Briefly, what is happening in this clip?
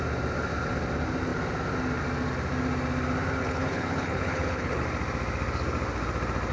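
Stock Kawasaki Ninja 650R's parallel-twin engine idling steadily.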